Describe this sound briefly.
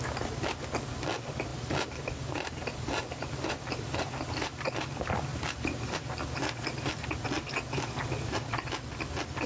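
Close-miked eating of jajangmyeon noodles and a fried dumpling: wet chewing and mouth clicks.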